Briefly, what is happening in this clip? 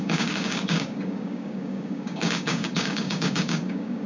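MIG welder stitch-welding sheet steel on a truck door's lower edge.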